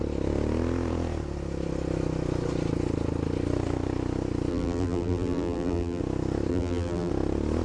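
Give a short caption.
Yamaha Raptor 700's single-cylinder four-stroke engine running under throttle, with the quad rattling over rocks.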